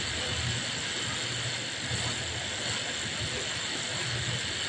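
Steady machine hum and hiss of a garment factory floor, with a low drone that swells a little now and then.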